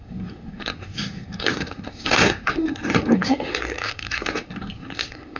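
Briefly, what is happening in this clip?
Clear plastic toy packaging crinkling and tearing as it is worked open by hand, in irregular crackles and snaps.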